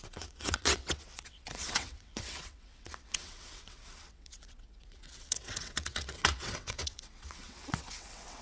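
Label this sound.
packing tape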